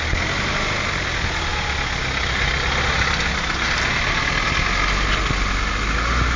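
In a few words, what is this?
car engine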